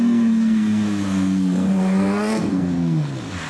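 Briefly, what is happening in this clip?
BMW E30 rally car's engine at high revs under load, its pitch sagging slowly.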